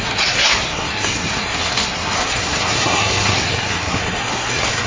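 Newspaper paper being torn and crumpled by hand, a short crackling rustle about half a second in, over steady low street rumble that swells in the middle.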